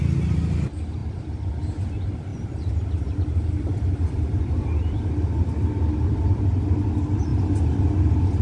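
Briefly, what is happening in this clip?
GE diesel-electric locomotive approaching at the head of a passenger train, its engine rumble growing steadily louder.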